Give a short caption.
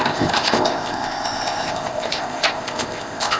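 Lens turret of a 35 mm cinema projector being handled: irregular metal clicks and knocks over a steady machine hum.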